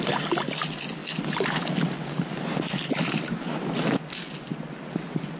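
Water splashing as a small perch is landed at the side of a float tube, then scattered light clicks and knocks as the fish and lure are handled, with one sharper click about four seconds in.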